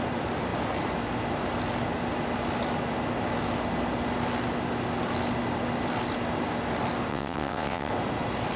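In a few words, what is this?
ratchet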